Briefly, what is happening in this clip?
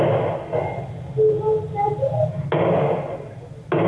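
Low-fidelity audio recording of a shooting, with a steady hum.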